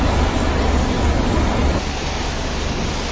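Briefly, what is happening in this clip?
Pressure-washer lance spraying water against the panels of a Scania bus.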